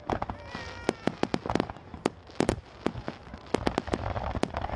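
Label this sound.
fireworks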